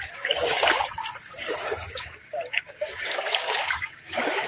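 Shallow seawater splashing and trickling around a fishing net crowded with small fish, coming in short irregular spurts.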